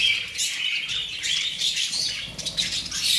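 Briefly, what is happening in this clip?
A flock of budgerigars chattering and chirping in a continuous dense warble while feeding on fresh grass.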